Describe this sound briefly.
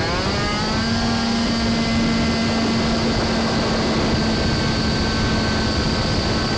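Two-stroke engine of a Malossi 77cc-kitted Piaggio Zip racing scooter, heard on board, buzzing loud and high at full throttle.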